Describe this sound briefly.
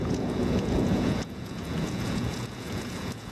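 Heavy rain pouring onto pavement, a steady hiss with many close drops ticking.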